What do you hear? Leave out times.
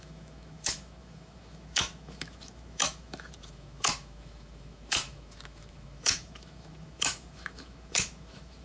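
Clear slime being poked and pressed by fingers, each press letting out a sharp pop of trapped air.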